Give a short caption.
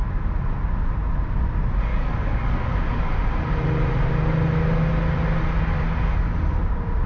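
Steady road and tyre rumble heard inside a moving car's cabin on a worn, patched forest road.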